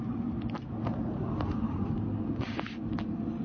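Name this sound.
road noise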